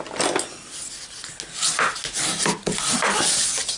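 A folded white cardstock card base having its crease burnished with a bone folder: a run of short, irregular rubbing strokes of the tool scraping across the paper.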